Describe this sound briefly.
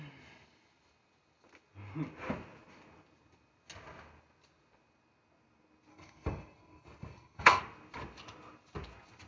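An 8-foot wooden door with glass panes being handled and fitted into its frame: irregular knocks, bumps and scrapes of wood on wood, with a few sharp knocks.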